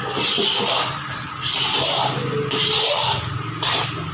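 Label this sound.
stirring utensils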